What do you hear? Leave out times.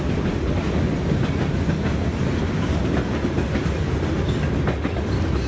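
Freight train cars (boxcars and covered hoppers) rolling past close by, their wheels clacking steadily over the rail joints.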